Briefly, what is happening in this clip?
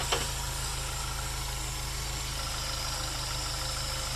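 MINI four-cylinder petrol engine idling roughly, with dual oil catch cans fitted in its crankcase ventilation. A steady low engine hum.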